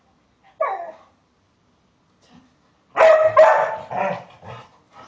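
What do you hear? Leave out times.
Dog barking in short sharp bursts.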